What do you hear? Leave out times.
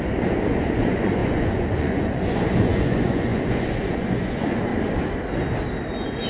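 New York City Subway R46 train running along the track beside the platform: a steady rumble of steel wheels on rail with clickety-clack over the joints and a faint high wheel squeal.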